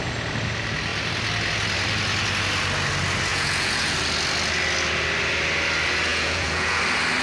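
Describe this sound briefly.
A line of sugarcane-laden diesel trucks passing close by one after another, their engines pulling under load with steady tyre and road noise.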